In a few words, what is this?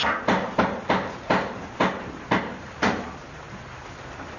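angle grinder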